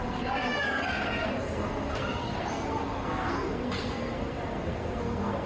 Put recorder on the window sill at 8.30 in the morning. Everyday Bologna side street sounds.